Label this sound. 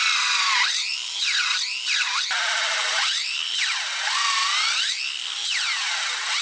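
drill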